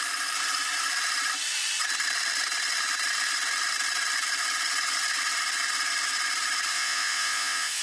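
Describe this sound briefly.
19.2-volt cordless drill spinning an abrasive cut-off wheel and grinding through a zerk grease fitting held in locking pliers: a steady high whine over a grinding hiss.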